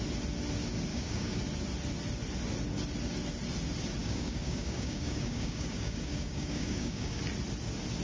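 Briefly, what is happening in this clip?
Steady noise of a paint spray booth at work, with a compressed-air spray gun hissing as paint is sprayed. Loud, low, unbroken machinery rumble under the hiss.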